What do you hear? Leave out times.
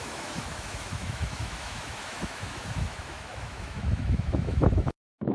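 Strokkur geyser erupting: a sudden, steady rushing hiss of the jet of water and steam, with wind buffeting the microphone.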